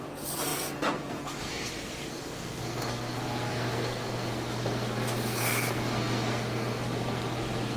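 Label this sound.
chocolate mold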